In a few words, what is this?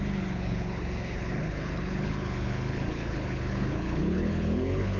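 ATV engine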